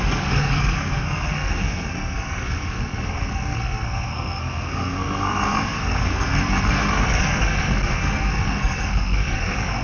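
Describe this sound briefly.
50cc scooter engines running at road speed, their note rising and falling a little through the bends, with heavy wind rushing over the microphone.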